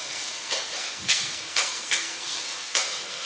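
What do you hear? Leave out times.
A run of about eight short scuffs and rustles as a baby monkey in a disposable diaper scrambles and wrestles on top of a puppy on a concrete floor.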